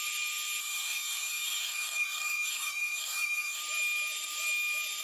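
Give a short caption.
Avid CNC router spindle whining as it spins up, its pitch still rising.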